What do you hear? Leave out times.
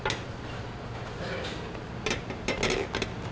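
Dishes, utensils and metal pans clinking and knocking now and then, sometimes several in quick succession, over a steady low hum.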